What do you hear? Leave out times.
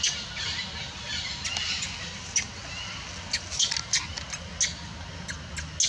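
Baby long-tailed macaque crying.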